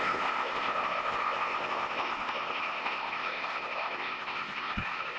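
N scale model train running on a layout: a steady mechanical whir with a constant high hum, over the general noise of a busy hall, with one short low thump about four and a half seconds in.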